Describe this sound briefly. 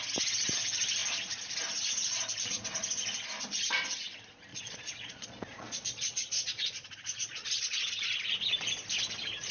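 Budgerigars chattering continuously, a steady stream of high-pitched chirps and squawks.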